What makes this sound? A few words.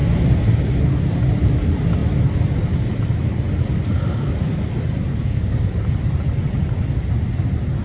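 wind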